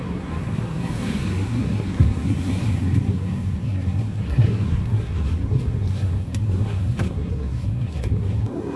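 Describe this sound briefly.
Road and engine noise heard from inside a moving car: a steady low rumble.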